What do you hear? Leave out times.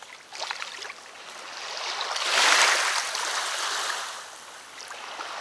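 Water washing and splashing at the river's edge in slow swells.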